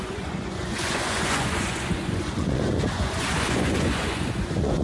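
Shallow water lapping and splashing around a floating foam mat, with wind buffeting the microphone in uneven gusts that grow louder about halfway through.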